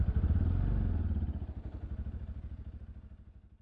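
Motorcycle engine running as the bike is ridden, a rapid even low pulsing, loudest in the first second or so and then fading away toward the end.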